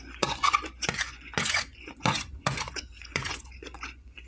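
Metal fork clinking and scraping against a clear patterned serving plate, in a string of irregular sharp clicks and a few short scrapes, as food is gathered up from the plate.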